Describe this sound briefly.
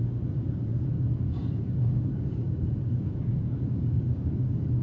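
Cabin noise of a Boeing 737-800 climbing out after takeoff, heard from a window seat over the wing. The two CFM56-7B engines and the air rushing past the fuselage make a steady low rumble.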